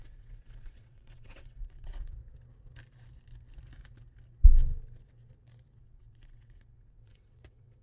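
Cellophane wrapper of a trading-card pack crinkling and tearing as it is ripped open by hand, with one dull thump about four and a half seconds in and only faint crinkles after.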